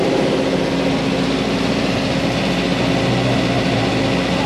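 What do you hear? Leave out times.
An engine running steadily at idle, a continuous hum with several steady tones over a dense background noise.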